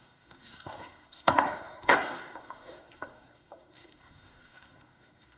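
A mug holding drawing lots clunks twice on a wooden table, about a second and a half and two seconds in, followed by faint clinks and rustles as a hand rummages among the lots inside it.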